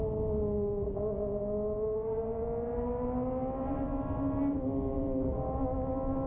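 Kawasaki ZX-25R's 249 cc inline-four running through a straight-piped GP exhaust, loud and steady while cruising in third gear. The engine note dips slightly about half a second in, then rises gradually as the bike gathers speed.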